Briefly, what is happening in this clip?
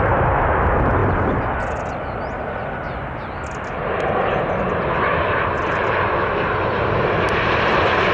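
Jet airliner landing: a British Airways Airbus A321 on approach.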